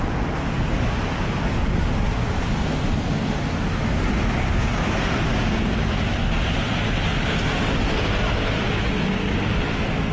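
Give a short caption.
Road traffic on a rain-wet street.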